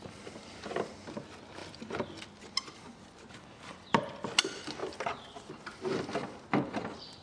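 Car alternator being worked out of the engine bay by hand: irregular knocks and scraping of its metal and plastic housing against brackets and hoses, with several sharp clicks.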